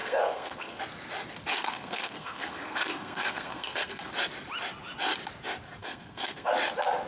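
An American Staffordshire Terrier breathing hard in quick, irregular breaths while it hangs by its jaws from a bicycle tire.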